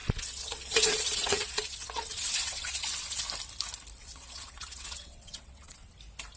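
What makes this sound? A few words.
hand pump water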